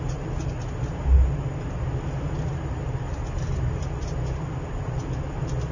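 Apples being peeled by hand with a kitchen knife: faint scraping and soft ticks, with a low bump about a second in, over a steady high-pitched whine.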